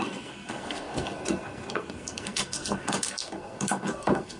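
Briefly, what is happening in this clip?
Hand chisel paring and scraping out the bottom of a walnut dado, breaking away the thin ridges left between miter saw kerfs: a run of irregular sharp scrapes and clicks.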